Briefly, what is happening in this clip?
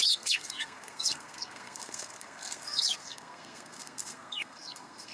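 Eurasian tree sparrows chirping: short, sharp chirps in quick clusters.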